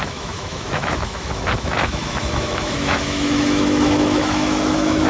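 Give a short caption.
Sport motorcycle engine running at road speed with wind rushing past a helmet-mounted phone.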